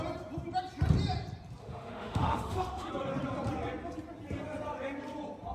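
A football being kicked and thudding on artificial turf in a big echoing hall, with two heavy thuds about a second and two seconds in. Players' voices call out throughout.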